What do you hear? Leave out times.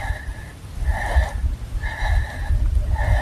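Wind rumbling on the microphone.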